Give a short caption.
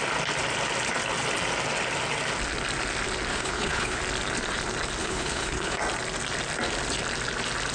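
Food hitting a hot stainless-steel pan and sizzling loudly as it fries, starting abruptly. A wooden spoon stirs it through.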